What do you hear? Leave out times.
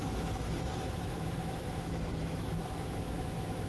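Steady fan hum and airflow hiss of a bench fume extractor at a soldering station.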